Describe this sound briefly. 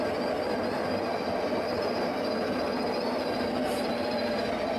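A few short knocks as a portafilter is pushed into the grinding cradle.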